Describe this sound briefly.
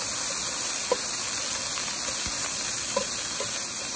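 Diced vegetables sizzling steadily in oil in a nonstick frying pan as a plastic spoon stirs them, with a few light clicks of the spoon against the pan.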